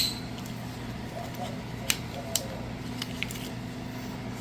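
A steady low hum, with a few faint light clicks as the small plastic and brass parts and wires of a plasma cutter hand torch are handled.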